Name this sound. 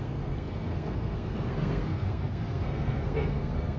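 traffic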